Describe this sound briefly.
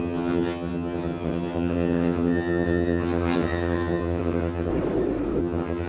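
A passenger train's wheels running over the rails, heard from the open rear platform of the last car: a steady loud rumble with scattered sharp clicks from track joints and switches and faint high wheel squeals.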